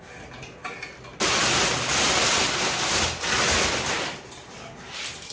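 A clear plastic bag rustling and crinkling as it is pulled off a dumbbell, for about three seconds, then a few light clicks near the end.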